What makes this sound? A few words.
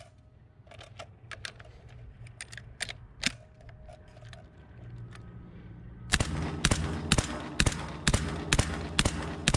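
shotgun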